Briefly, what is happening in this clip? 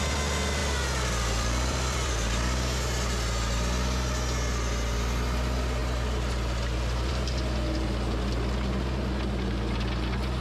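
Farmall 504 tractor engine running steadily under load while driving a PTO rototiller through the soil.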